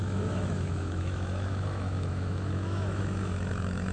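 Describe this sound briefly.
ATV engines running steadily at low speed as the quads ride through mud, a constant low drone.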